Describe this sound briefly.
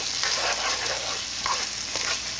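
Diced meat and frozen mixed vegetables sizzling in a hot wok while a spatula stirs them, with many short scrapes and taps of the spatula against the pan over the steady sizzle.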